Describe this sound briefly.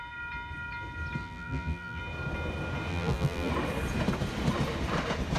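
Railway level-crossing warning bells ringing in a steady repeating rhythm.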